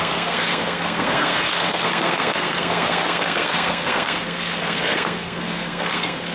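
Tent sunshade canopy fabric rustling and swishing in a series of strokes as it is pulled and draped over the tent's steel frame, loudest in the middle.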